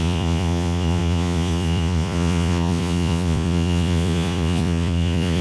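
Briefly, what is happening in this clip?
Diesel engines of heavy construction machines running steadily, with a reversing alarm beeping over and over. Later a higher-pitched reversing beeper takes over.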